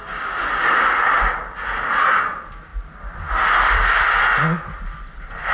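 Heavy, rhythmic breathing close to the microphone, about three long breaths that swell and fade, from someone straining to haul heavy steel bars.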